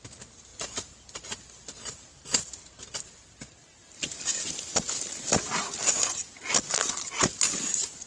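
Digging in dry, clumpy soil: earth scraping and crumbling, with sharp knocks as hard clods are struck. Only faint scattered clicks at first, then from about halfway steady scraping with many knocks.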